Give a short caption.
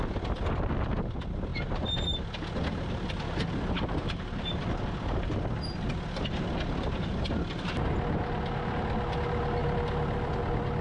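Vintage Massey Ferguson tractor engine running steadily as it pulls a ground-wheel-driven Massey Ferguson 718 automatic potato planter, with clicks and rattles from the planter's metal works.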